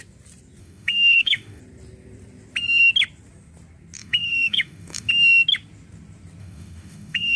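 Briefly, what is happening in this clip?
A red-headed tailorbird, the ashy tailorbird, calling.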